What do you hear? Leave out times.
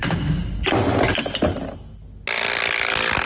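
Cordless impact wrench hammering in many short bursts while undoing driveshaft flange and underbody bolts on a Toyota Hilux.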